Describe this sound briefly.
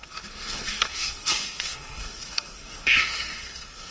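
Handling noise from hands working on an outboard motor's transom clamp bracket: scattered light clicks and knocks.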